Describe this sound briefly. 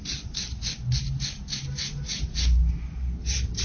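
A stiff hand brush scrubbing a freshly cast aluminium skull pendant.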